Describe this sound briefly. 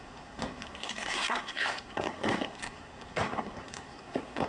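Tough outer bracts being peeled and torn off a banana flower by hand: a run of irregular rips and sharp snaps.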